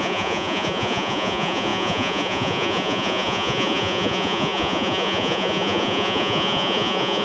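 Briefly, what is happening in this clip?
Narrow-gauge steam locomotive working hard as it pulls its train.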